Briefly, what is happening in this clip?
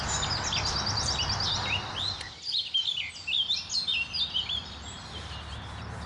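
Several songbirds singing and chirping.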